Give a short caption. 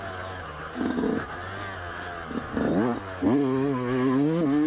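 Yamaha YZ125X's single-cylinder two-stroke engine revving up and down over and over as the rider opens and shuts the throttle through rutted turns. The pitch climbs on each run and falls away quickly when the throttle closes.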